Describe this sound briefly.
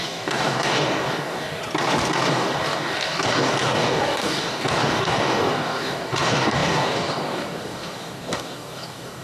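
Badminton rally.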